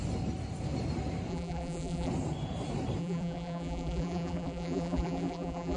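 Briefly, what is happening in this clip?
Freight train's container and flat wagons rolling past on the rails: the loud, steady sound of steel wheels running on the track.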